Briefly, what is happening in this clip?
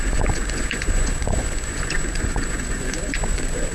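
Underwater ambience picked up by a camera in its waterproof housing: a muffled low rumble of moving water with irregular sharp clicks and pops. A steady high-pitched tone runs underneath throughout.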